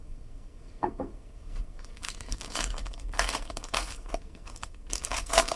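Foil trading-card pack wrapper crinkling and tearing as it is ripped open by hand, in several crackly bursts that are loudest near the end. A short tap comes about half a second in.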